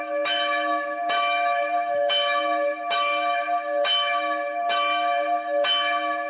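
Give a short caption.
Single Rincker-cast bronze church bell, strike tone d'', swinging and struck by its clapper at a steady, even pace, each stroke ringing on into the next.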